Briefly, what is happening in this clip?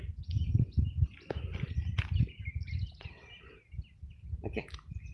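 Birds chirping repeatedly, with short calls again and again, over irregular low rumbling noise on the microphone.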